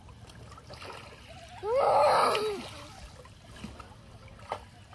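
Water splashing, with a child's short cry about two seconds in, over a steady background wash.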